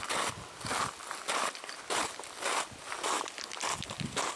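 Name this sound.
footsteps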